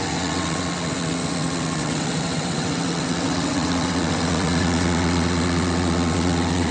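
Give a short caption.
Newly installed Weichai diesel generator set running steadily on its first test run.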